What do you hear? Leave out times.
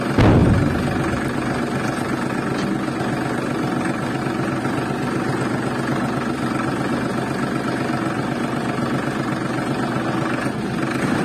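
Mini tractor running steadily with an engine-like drone.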